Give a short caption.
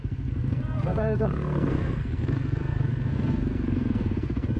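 Dirt bike engine running steadily while riding a rough dirt trail, heard from on the bike itself.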